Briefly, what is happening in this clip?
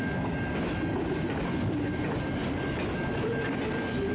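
Freight train of double-stack intermodal container cars rolling steadily past at speed, a dense rumble with wheels clicking over the rail joints. A steady thin high tone runs under it throughout.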